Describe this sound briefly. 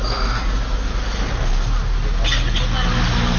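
Engine of a non-air-conditioned local bus running under way, a loud steady low rumble heard from inside the cabin.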